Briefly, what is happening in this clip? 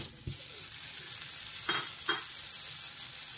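Butter sizzling as it melts in a hot stainless steel pot.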